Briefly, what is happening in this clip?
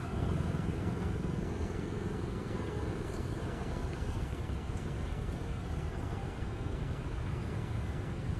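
Road traffic with cars and motorcycles passing in a steady rumble.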